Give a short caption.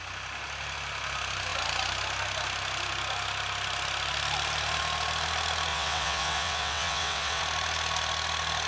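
Mahindra Yuvo 575 DI tractor's four-cylinder diesel engine running steadily under load, driving a rotary tiller through the soil.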